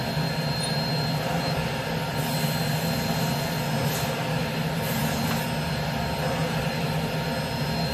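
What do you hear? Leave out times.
Carpet extractor's vacuum motor running steadily with a high whine as its wand is pulled over a wool rug, with a few short rises in hiss along the way.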